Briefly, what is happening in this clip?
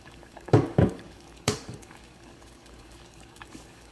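Tom yum broth with squid at a rolling boil in a stainless steel pot, a steady run of small bubbling pops.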